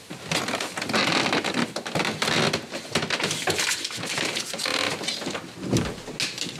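Small knocks and clicks of movement, with a door thudding shut about five and a half seconds in.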